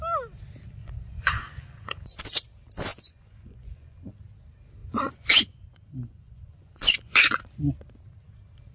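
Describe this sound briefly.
Young macaques giving a series of short, high-pitched squeals.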